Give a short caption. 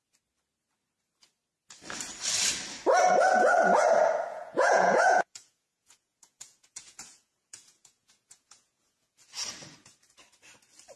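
Dog barking.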